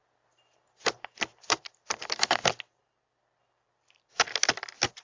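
Herring gull's bill pecking at nuts on a hard tabletop: a quick run of sharp taps about a second in, then another cluster about four seconds in.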